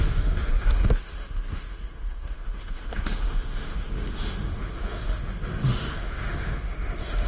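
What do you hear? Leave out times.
Wind buffeting the microphone over water sloshing around a stand-up paddleboard.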